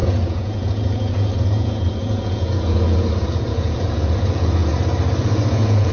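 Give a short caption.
Euro NASCAR stock car's V8 engine running steadily with a deep, even rumble, warming up at its first start of the season.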